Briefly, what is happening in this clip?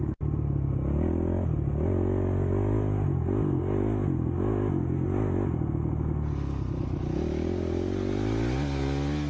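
Honda CRF250X dirt bike's four-stroke single-cylinder engine under way on a trail, its pitch rising and falling as the throttle opens and closes, with rattling from the bike.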